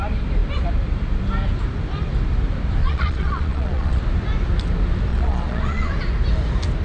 淡水國民運動中心, 崁頂里, Tamsui Dist. - in the Park
in the Park, Traffic Sound
Tamsui District, New Taipei City, Taiwan, 2 April 2016